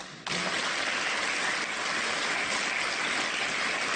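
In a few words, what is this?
applause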